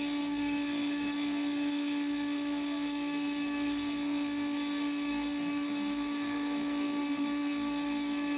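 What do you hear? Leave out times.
CNC router spindle running with a steady, high-pitched whine as its bit cuts grooves into an MDF sheet.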